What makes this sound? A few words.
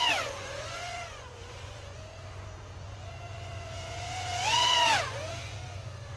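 drone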